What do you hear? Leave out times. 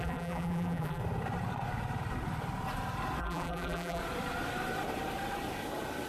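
Motorcycle engines running on the move, the nearest one rising and falling in pitch with the throttle.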